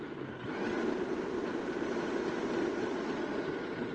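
Electric stand mixer running steadily, its motor giving a constant whine while it whips chantilly cream; the sound dips briefly about half a second in, then carries on.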